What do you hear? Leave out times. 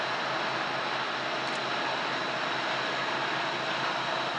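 Approaching Norfolk Southern diesel freight locomotive: a steady mechanical rush with a few held whining tones, growing gradually louder as the train nears.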